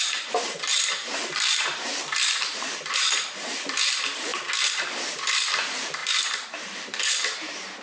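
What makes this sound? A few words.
ratchet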